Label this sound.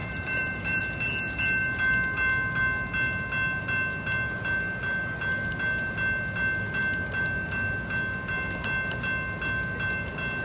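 crossing bell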